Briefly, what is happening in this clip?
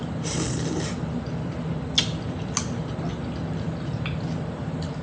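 Close-up eating sounds: chewing crispy stir-fry vegetables and noodles.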